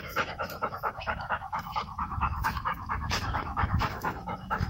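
A dog panting fast and steadily while it walks, close to the microphone.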